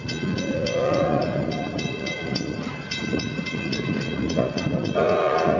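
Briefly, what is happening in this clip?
Edison steam locomotive running, its whistle sounding several times.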